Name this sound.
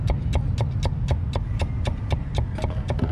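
cleaver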